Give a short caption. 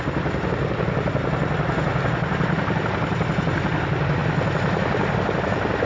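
Boeing CH-47 Chinook tandem-rotor helicopter close by, its two rotors beating in a fast, even rhythm with a steady whine from its twin turboshaft engines, as it hovers low and descends to land.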